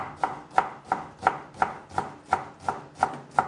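Chef's knife chopping an onion on a wooden cutting board: steady, even knocks of the blade on the board, about three a second.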